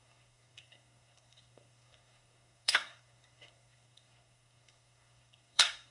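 Two sharp cracks of shellfish shell being broken apart by hand, about three seconds apart, with faint clicks of handling in between.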